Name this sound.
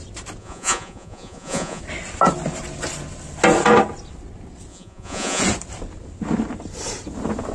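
flour sieve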